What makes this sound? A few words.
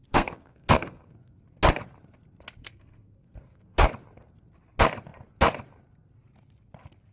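pistol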